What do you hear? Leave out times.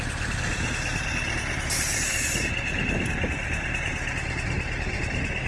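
Mercedes-Benz Actros truck's diesel engine idling steadily.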